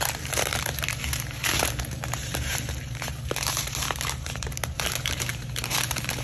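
A strip of heat-sealed clear plastic packets of diamond painting drills crinkling as it is flexed and turned by hand, with many irregular crackles.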